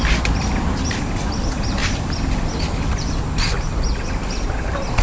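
Steady low rumble of a motorcycle ride, with scattered sharp clicks and a run of short, high chirps repeating every fraction of a second.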